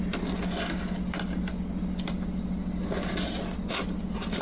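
A handful of light, sharp clicks and taps from fingers handling a clear plastic display case, over a steady low hum.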